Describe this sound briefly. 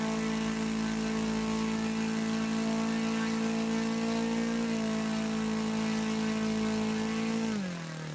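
Laser four-stroke model aircraft engine running on a test stand after its seized carburettor was freed and reset, with the needle not yet leaned out.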